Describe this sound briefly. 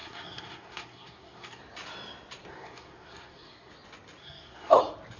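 Wrestlers moving on a backyard trampoline used as a ring, with small birds chirping now and then.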